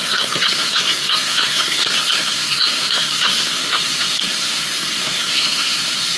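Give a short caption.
African wild dog lapping water.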